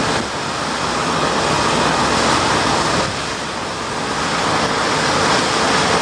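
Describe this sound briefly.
Road noise of a moving car heard from inside.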